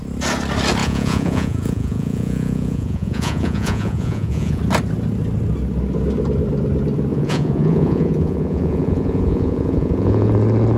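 Loud aftermarket exhausts of modified cars pulling away slowly one after another, the engine note rising and falling as they rev, with a few sharp clicks or knocks along the way.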